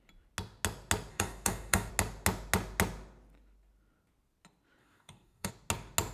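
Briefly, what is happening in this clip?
Hammer tapping a punch against the inner race of a truck's outer CV joint, driving the race back into position within the outer race so the ball bearings can be fitted.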